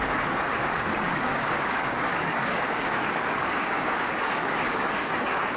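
Audience applauding steadily: the dense, even crackle of many hands clapping.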